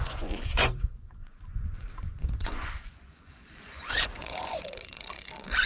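Fishing reel being cranked: a rapid, fine whirring of the reel's gears from about three and a half seconds in, after a single sharp click a little before the middle.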